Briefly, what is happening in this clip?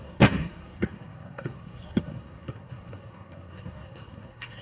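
A basketball hitting and bouncing on an outdoor court.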